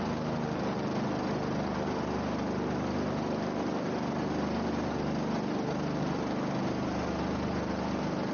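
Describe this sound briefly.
Airboat-320 SE airboat's engine and air propeller running loud and steady.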